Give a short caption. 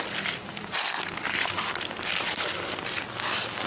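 Dry birch-bark tinder crinkling and crackling as a hand works it and it catches alight and burns, with irregular sharp crackles.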